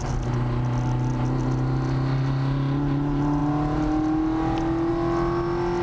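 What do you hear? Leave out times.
A Peugeot 106 track car's engine, fitted with Jenvey individual throttle bodies, heard from inside the cabin under hard acceleration.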